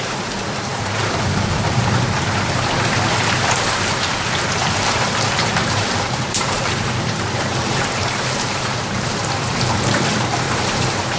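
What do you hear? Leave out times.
Steady rain falling, a dense hiss with individual drops ticking close by, and a low rumble that swells and fades at times.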